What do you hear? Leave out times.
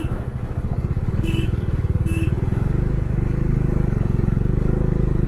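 Bajaj Dominar 400's single-cylinder engine running steadily while riding.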